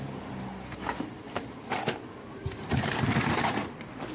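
Cardboard boxes and plastic blister packs handled and shuffled in a cardboard box, giving scattered clicks and taps and a louder stretch of crackling and rustling about three seconds in.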